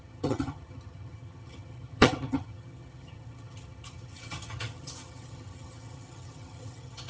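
Kitchenware knocks and clatters: a glass lid set down onto a stainless steel saucepan and a wooden spoon laid on a wooden chopping board, with a few more single knocks later, over a steady low hum.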